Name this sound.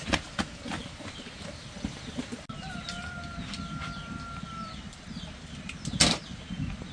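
rustling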